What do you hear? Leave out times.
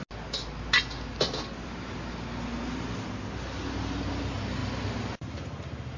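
Metal wok ladle clanking and scraping against a carbon-steel wok.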